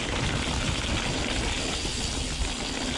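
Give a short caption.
Mountain bike riding down a rough trail: the tyres roll over gravel and stones, and the bike gives many small knocks and rattles. A steady low wind rumble sits on the chest-mounted microphone.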